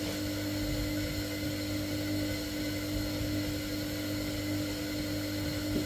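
Steady low hum with an even hiss, with a faint tap at the start and another near the end.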